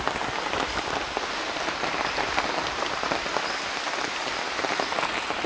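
Steady rain falling: a dense, even patter of many drops.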